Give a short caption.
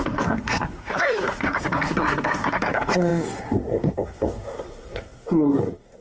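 A Suzuki GN250 single-cylinder engine is turned over by hand with a wrench on the crankshaft during a compression test, with oil added to the cylinder to seal the piston rings. Rapid clicking and mechanical clatter come with straining breaths and grunts.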